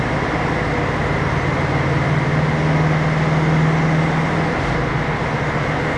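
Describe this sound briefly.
Harley-Davidson Twin Cam 107 big-bore V-twin running on a chassis dyno during tuning.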